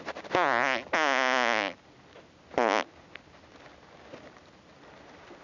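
Recorded fart noises played from a Pooter fart-sound device: a short blast about half a second in, a longer wavering one straight after, and a brief third one about three seconds in.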